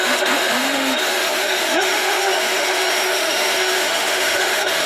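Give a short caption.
Small handheld heat gun running steadily, blowing hot air over wet epoxy resin to warm it and make it flow: a continuous rush of air with a constant whine.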